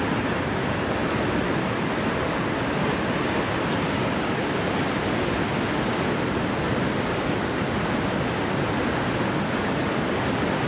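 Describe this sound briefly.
Whitewater rapids rushing through a narrow rock channel, a steady, unbroken noise of churning water.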